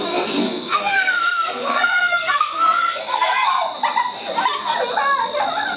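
Background murmur of several overlapping voices, children's among them, with no single speaker in front. A thin, steady high-pitched whine runs under it the whole time.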